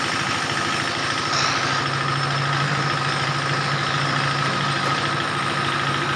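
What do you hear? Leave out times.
A 10 HP diesel engine running steadily, driving a dowel machine that turns square wooden sticks into 19 mm round broom handles, its cutter heads whirring as the wood is fed through.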